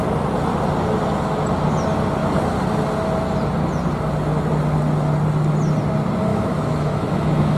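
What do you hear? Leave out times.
Hitachi ZX200 hydraulic excavator's diesel engine running steadily under working load.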